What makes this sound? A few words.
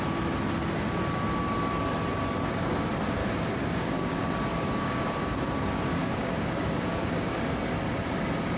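baler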